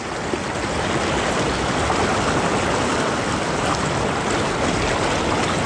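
Shallow river running fast over rocks: a steady, even rush of water.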